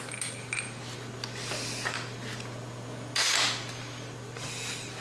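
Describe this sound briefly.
Handling noise of a cordless drill and a small metal screwdriver bit holder: scattered light clicks and taps.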